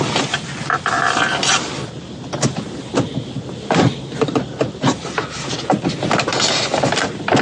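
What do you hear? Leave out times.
Fingers working at a plastic dashboard trim panel: scattered, irregular clicks, taps and scrapes of plastic as the cover panel is pulled at to free its clips.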